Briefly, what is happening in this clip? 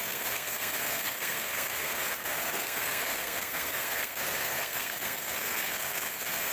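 Heavy rain falling steadily on wet paving and puddles: a dense, even hiss full of fine spattering ticks, with no thunder.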